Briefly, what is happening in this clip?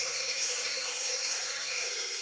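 Angle grinder grinding a steel plate to prep it for welding: a steady motor whine over the hiss of the disc on the metal.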